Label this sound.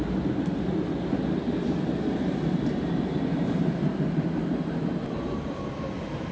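vehicle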